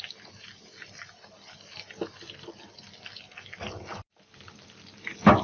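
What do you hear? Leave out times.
Chicken leg pieces deep-frying in hot oil in a metal pot: a steady crackling sizzle, with a ladle stirring through now and then.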